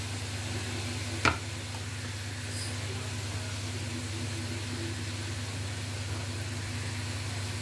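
Chopped cabbage and spinach with garlic frying in a pot, a soft steady sizzle over a steady low hum, with one sharp knock about a second in.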